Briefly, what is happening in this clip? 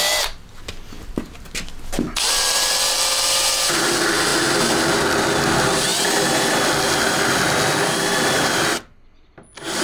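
Power drill spinning a diamond-tipped rotary thread repair disc against the hammer-smashed threads of a Grade 8 bolt, cleaning the threads up. It starts in a few short pulses, one with a rising whine.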